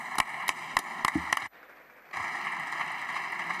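Applause in a parliamentary chamber: about six sharp, separate hand claps close by, roughly three a second, then the sound cuts out briefly, then steady applause from many hands across the benches.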